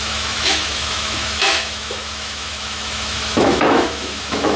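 Filet mignon pieces sizzling in a hot pan as they sear with sugar over high heat, the sugar caramelizing on the meat. A few short, louder crackles stand out over the steady sizzle, the loudest a close pair about three and a half seconds in.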